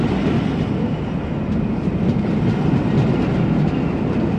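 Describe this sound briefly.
Passenger coaches of a departing train rolling slowly past: a steady rumble with wheels clicking over rail joints and some faint wheel squeal.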